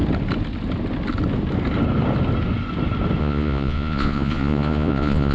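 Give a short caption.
Wind rumbling on a handlebar-mounted camera microphone as a bicycle rolls along a wooden boardwalk, the tyres clicking over the planks. A steady high tone sounds through much of it.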